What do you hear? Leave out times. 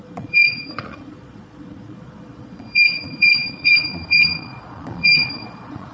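A flat knitting machine's touchscreen control panel beeping at each key press: eight short, high beeps.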